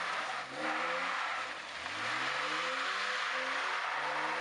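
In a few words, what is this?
car engine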